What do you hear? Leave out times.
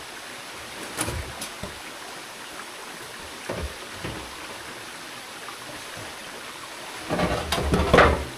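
A stream running steadily, with a few scattered knocks and footfalls as a long alloy irrigation pipe is carried along.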